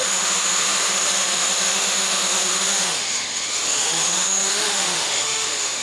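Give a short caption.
DJI Mavic Pro quadcopter hovering.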